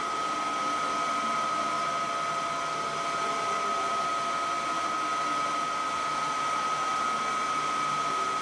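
Haas TL-4 CNC lathe running with its spindle at 140 RPM in low gear while the carriage traverses along the bed: a steady whirring hum with a constant whine on top.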